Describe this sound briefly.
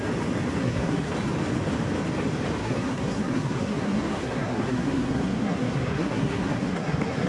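Freight train cars rolling past at speed: a loud, steady noise of steel wheels on rail with the rattle of the passing cars.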